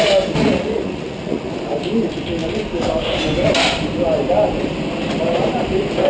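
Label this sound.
go-kart engine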